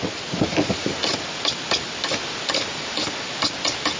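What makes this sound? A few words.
scraping blade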